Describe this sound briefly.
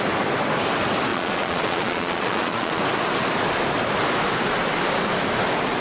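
A forest river in spate after heavy rain, its fast, foaming water rushing with a steady, even roar.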